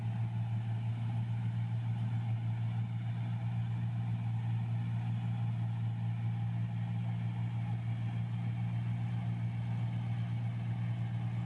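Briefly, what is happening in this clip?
New Holland 1545 combine harvester harvesting rice, its engine running at a loud, steady drone.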